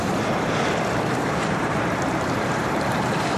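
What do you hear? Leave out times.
Steady rushing of wind on the microphone and river water, with a low steady hum underneath from the passing bulk-carrier lake freighter.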